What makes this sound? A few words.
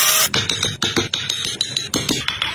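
woodworking tool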